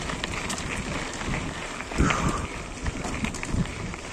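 A bicycle riding a trail: tyre noise over the ground with many small rattling knocks from bumps, and wind on the microphone.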